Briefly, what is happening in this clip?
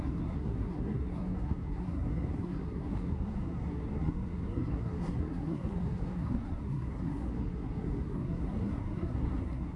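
Cabin noise inside an Airbus A320 taxiing on the ground: a steady low rumble with an even engine hum, no change in pitch or level.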